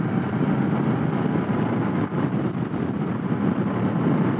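Royal Enfield Continental GT 650's parallel-twin engine running steadily as the motorcycle is ridden at speed, blended with a steady rush of wind on the microphone.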